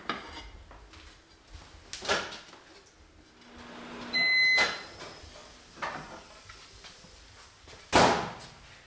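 A microwave oven's short beep about four seconds in, just after a brief low hum, among several knocks from its door and a bowl being handled; the loudest knock comes about eight seconds in.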